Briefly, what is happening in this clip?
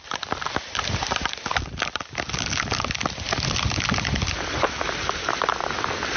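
Hurricane Maria's back-eyewall storm.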